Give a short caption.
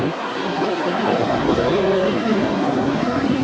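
New York City subway train running through the station.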